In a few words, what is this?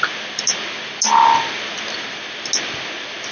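computer mouse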